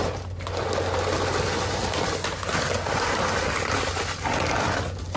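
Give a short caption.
Dry boxed stuffing mix poured and shaken from a bag into a slow cooker, the crumbs falling in a quick stream of small dry clicks.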